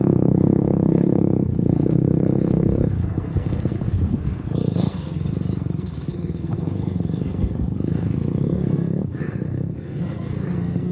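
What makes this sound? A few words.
motorcycle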